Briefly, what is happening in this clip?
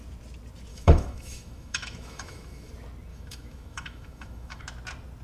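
Light, irregular clicks and taps of a ratchet and 17 mm socket being handled and set onto the oil drain bolt.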